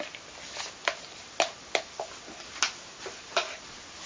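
Stir stick clicking and scraping against the inside of a cup of mixed epoxy resin as it is stirred: irregular sharp ticks, a few each second.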